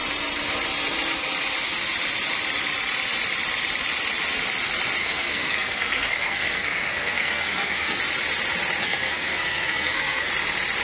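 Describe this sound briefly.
Sawmill sawing a teak log, the machine running steadily through the cut.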